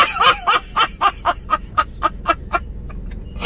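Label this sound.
laughter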